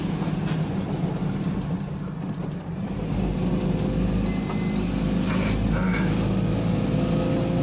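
Tata Ace mini truck's engine running, heard inside the cab while driving. About two and a half seconds in, the engine note deepens, then climbs slowly as it pulls. A short, faint high beep sounds about halfway through.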